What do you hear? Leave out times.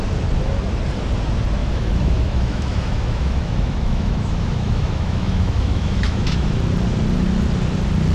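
Steady street traffic at a busy city crossing: engines and tyres making a dense, continuous low rumble.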